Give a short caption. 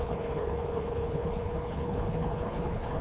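Track skid steer running at a steady engine speed as it drives along, heard from inside its cab: a constant low rumble with a steady droning tone over it.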